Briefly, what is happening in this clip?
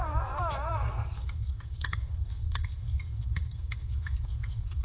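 Newborn miniature dachshund puppies nursing.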